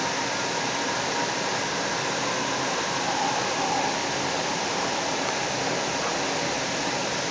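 Steady rushing noise of a light rail car running at speed, heard from inside the car: wheels on the rails and the car's running noise, with a faint steady tone.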